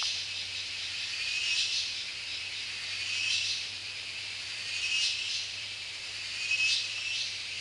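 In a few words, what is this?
animal chorus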